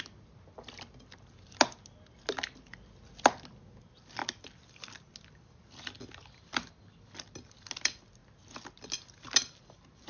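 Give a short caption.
Slime being squeezed and stretched by hand in a bowl, giving scattered sharp crackles and small pops.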